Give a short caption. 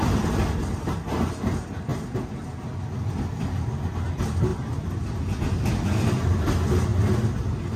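Running noise heard from inside a moving TECO Line streetcar: a steady low rumble of steel wheels on rails, with scattered knocks and rattles.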